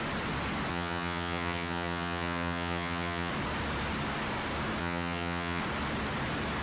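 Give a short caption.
Loud, steady din of heavy ore-processing machinery running: large ball mills and their electric drive motors, with a screw sand washer churning slurry.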